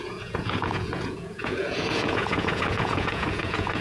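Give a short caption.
Cotton cloth rubbed briskly back and forth over the clear-coated plastic shell of a model car, polishing it: a continuous scratchy rubbing made of quick strokes, with a few brief pauses.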